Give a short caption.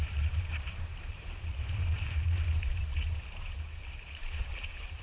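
Wind buffeting an action camera's microphone in gusts, with water sloshing and splashing around the legs of people wading through shallow sea.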